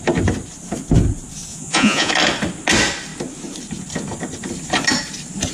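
Irregular metallic clicks and knocks of bolts being fitted by hand into a steel subframe brace bracket, with a dull thump just over half a second in and a sharp click about two and a half seconds in.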